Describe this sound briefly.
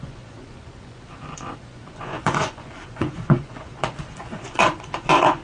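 Clear packing tape pulled off a dispenser roll.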